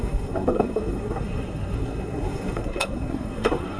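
Wind rumbling steadily on the microphone, with a few light clicks and rustles of electrical wires and terminals being handled, the clearest about three seconds in.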